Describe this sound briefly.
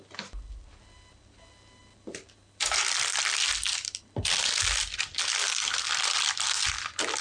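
Baking paper under a baked herb kuku crinkling and rustling as it is handled, in several long bursts, with a few dull knocks on a wooden board in the later part.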